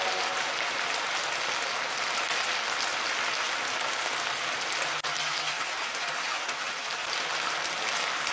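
Chicken wings sizzling in a frying pan in a thick Coca-Cola glaze, a steady hiss with a few sharp clicks as metal tongs turn them.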